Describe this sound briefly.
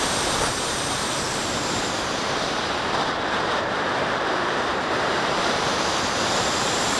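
Airflow rushing over a Mobius action camera mounted on a glider in flight, a loud steady wind noise.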